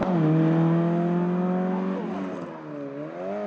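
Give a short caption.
Opel Astra GSi rally car's engine revving hard, its pitch climbing and dropping again and again through gear changes and braking.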